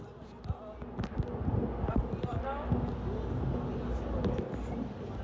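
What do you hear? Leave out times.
Steady low rumble of a moving people-mover tram heard from inside the car.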